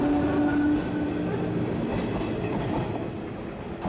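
JNR 103 series electric train moving off and drawing away: a steady motor whine that rises slightly in pitch over a running rumble that slowly fades. A sharp clack of the wheels over a rail joint comes just after four seconds in.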